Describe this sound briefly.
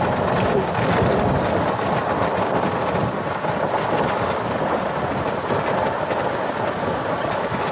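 Electric golf cart on a 48-volt lithium battery driving along a gravel and dirt road: a steady rumble of tyres rolling over the gravel, with wind rushing past.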